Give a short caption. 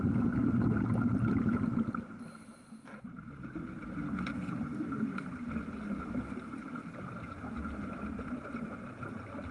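Underwater recording of air bubbling out of a Mark V diving helmet's exhaust in gurgling surges.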